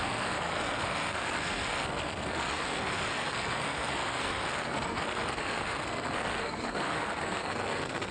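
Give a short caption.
Steady, loud rush of airflow over an onboard camera's microphone on a Hobbyking Bixler radio-controlled plane in flight. A faint whine from its electric motor and propeller sits under the rush.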